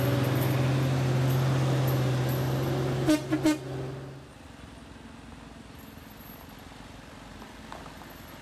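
A truck's engine runs loud and close with a steady low drone. About three seconds in, its horn gives three short toots. About a second later the engine sound drops away abruptly, leaving a low, even background.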